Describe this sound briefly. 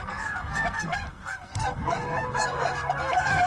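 A large flock of geese calling: a dense, unbroken chorus of many overlapping honks.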